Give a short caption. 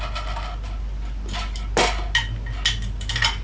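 Irregular plastic clicks and knocks from handling a ring light and its tripod light stand as the ring is taken off and refitted on the mount.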